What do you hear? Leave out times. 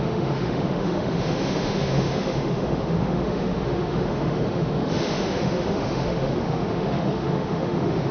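Enoden 1500-series electric train at the platform: a steady rumbling hum of the train.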